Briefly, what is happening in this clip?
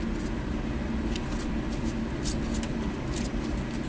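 Tarot cards being handled: a few faint, scattered clicks and ticks of card stock as cards are taken from the deck and laid down, over a low steady room hum.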